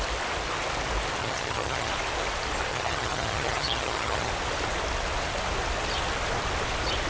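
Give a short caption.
Steady rush of water from a small waterfall pouring over rock ledges into a stream, an even, unbroken splashing hiss.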